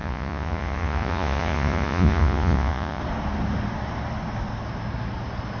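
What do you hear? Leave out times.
Articulated MAZ-105 city bus's diesel engine pulling away from a stop, with road traffic around it.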